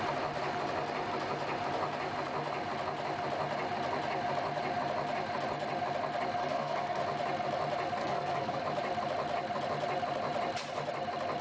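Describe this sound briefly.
Automatic wire cutting and stripping machine running, its feed rollers and blades cutting thin wire into short stripped pieces in rapid cycles over a steady motor whine.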